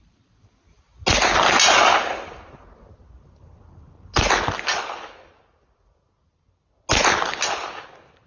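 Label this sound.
pistol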